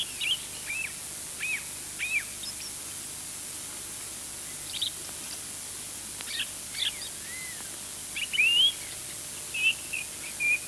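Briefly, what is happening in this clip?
Small birds chirping.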